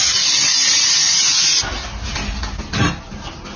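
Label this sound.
steam cleaner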